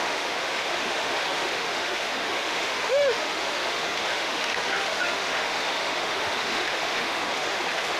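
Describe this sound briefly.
Shallow river riffles rushing steadily over rocks around a wading angler's legs.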